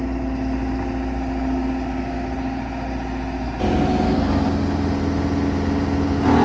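Cat 299D3 compact track loader's diesel engine running steadily, a level hum that turns louder and rougher about three and a half seconds in.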